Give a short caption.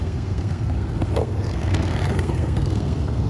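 A procession of touring motorcycles, a trike among them, riding past one after another.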